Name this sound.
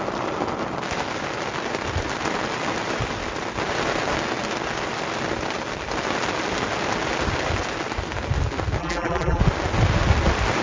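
rain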